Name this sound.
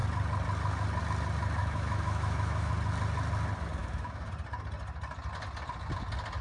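aircraft engine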